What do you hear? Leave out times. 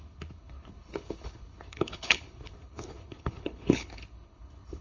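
Irregular scratching and rustling of paper as numbers on a hand-made chart are coloured in.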